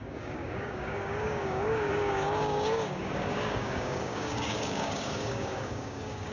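Speedway race cars on a dirt oval running past at full throttle. The engines grow louder to a peak about two and a half seconds in, their pitch wavering as the revs rise and fall, then drop off suddenly as the cars go by, with more engines still running on the track.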